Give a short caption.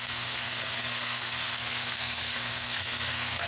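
Garlic and lemongrass spices frying in a steel wok, stirred constantly with a wooden spoon: a steady sizzling hiss.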